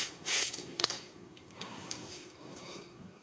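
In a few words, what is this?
plastic wrapper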